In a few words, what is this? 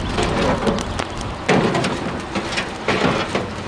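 stove door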